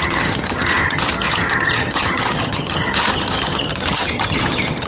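Plastic 3x3 Rubik's cube turned by hand: irregular clicks and clacks as its layers rotate, the sharpest about four seconds in.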